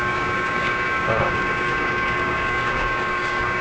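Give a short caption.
Steady electrical hum with several constant high-pitched tones, the background of a computer recording setup, with a couple of faint clicks.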